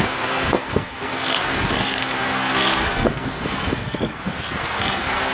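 Small electric motor of a battery-powered flutter-butterfly cat toy whirring steadily as it spins the butterfly on its wire, with scattered knocks, the sharpest about half a second in.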